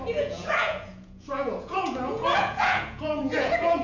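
Loud, angry shouting: a voice yelling in about four short, forceful outbursts in quick succession, with no clear words.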